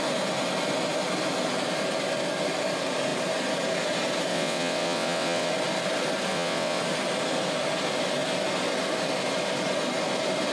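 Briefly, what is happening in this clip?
Bench-mounted gas glassworking torch burning with a steady, unchanging rush of flame while glass tubing is heated to blow Christmas-ornament spheres.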